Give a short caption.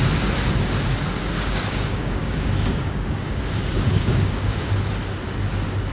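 Ocean surf washing in and out in slow swells, with wind, over a low steady hum.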